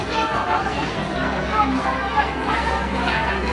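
Several people talking over one another in a busy room, over a steady low hum.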